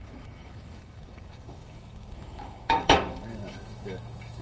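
Steak sizzling faintly on hot grill grates, with two sharp knocks close together about three seconds in.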